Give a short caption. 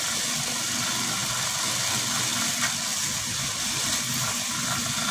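Steady hissing background noise with a faint hum.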